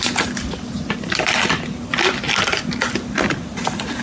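Foil blind-box wrapper crinkling as it is handled, in irregular short crackles spread through.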